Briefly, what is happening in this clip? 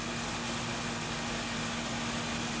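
Outdoor air-conditioning condenser units running: a steady fan-and-compressor hum with a low droning tone, slowly growing louder.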